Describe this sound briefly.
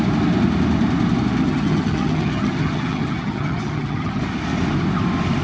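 Heavy diesel construction machinery running steadily with a deep engine hum over broad mechanical noise.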